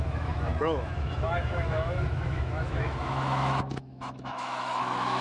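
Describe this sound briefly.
Loud muscle-car engines rumbling.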